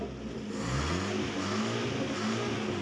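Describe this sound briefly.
Carbureted petrol engine revved by hand at the carburetor throttle, its pitch rising and falling with each of many quick blips. It picks up cleanly with no stumbling, and the mechanic takes this as strong and no longer shaking now that the carburetor's fuel jet has been replaced.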